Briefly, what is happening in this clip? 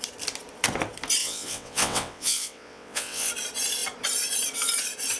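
Metal scraper prying cured resin prints off a 3D printer's metal build plate: sharp clicks and knocks as the prints and supports break free.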